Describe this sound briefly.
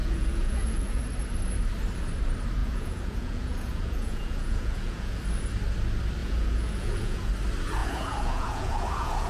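City street traffic: a steady low rumble of passing road vehicles.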